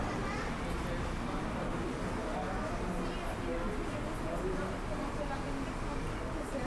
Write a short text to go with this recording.
Walking inside Liverpool. I made this recording on june 15th, 2022, at 2:38 p.m. I used a Tascam DR-05X with its built-in microphones. Original Recording: Type: Stereo, Esta grabación la hice el 15 de junio 2022 a las 14:38 horas. Usé un Tascam DR-05X con sus micrófonos incorporados.